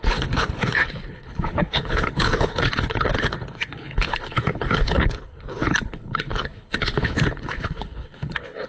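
Close handling noise: the camera scraping, rubbing and bumping against the backstop netting while it is being fixed in place, a dense run of irregular scrapes and knocks with a low rumble that stops near the end.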